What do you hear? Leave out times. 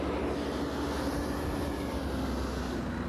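Table saw with a dado blade cutting a rabbet along the edge of a plywood panel.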